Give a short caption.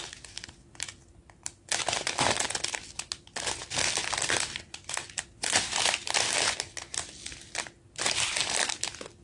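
Small plastic sachets of diamond painting drills crinkling as they are handled and turned over, in irregular bursts of rustling with short pauses between.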